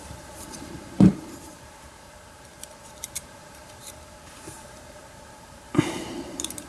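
Steel tweezers clicking against small lock pins as driver pins are picked out of a padlock cylinder: one sharp click about a second in, a few faint ticks, then another click with brief handling noise near the end.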